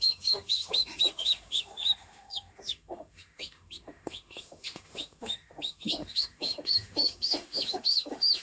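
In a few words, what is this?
chicken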